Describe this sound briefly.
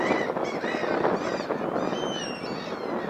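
Many birds calling, short overlapping chirping calls, over a steady rushing background noise.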